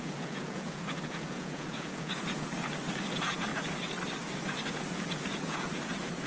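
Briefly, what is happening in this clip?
Steady outdoor hiss with scattered small clicks and ticks.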